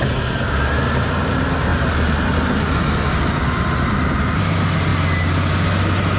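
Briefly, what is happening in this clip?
Cat D6H Series II bulldozer's diesel engine working under load while it pushes dirt, its low note stepping up and down several times as the load and speed change. A higher whine glides up and down over the engine.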